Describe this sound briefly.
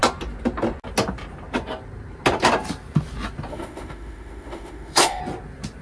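Irregular clicks and knocks of metal drawer hardware on an IKEA Maximera drawer box as the drawer front is handled and lined up for attaching. About a dozen separate clicks.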